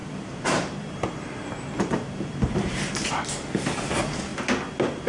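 A cardboard box being handled and turned over: scattered rustles, scrapes and light knocks, which grow busier partway through, with the sharpest knock near the end.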